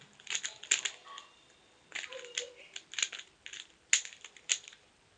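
A plastic 3x3 Rubik's cube being turned by hand during a solve: quick clusters of clacking clicks as the layers are twisted, dying away about five seconds in.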